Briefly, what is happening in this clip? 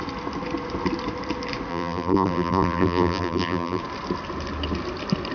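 Underwater ambience heard through a waterproof camera housing: a steady faint crackle of many small clicks.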